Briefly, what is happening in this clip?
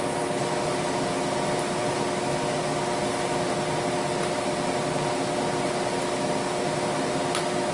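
Steady hum of a running household appliance, holding several constant tones.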